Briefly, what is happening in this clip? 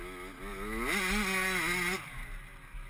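Suzuki RM85's two-stroke single-cylinder engine, heard from on board the bike, revving hard and backing off again and again.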